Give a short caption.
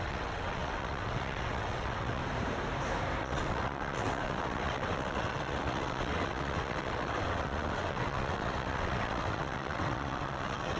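Norfolk Southern intermodal freight train rolling past, its flatcars loaded with semi-trailers and containers making a steady noise of steel wheels on rail.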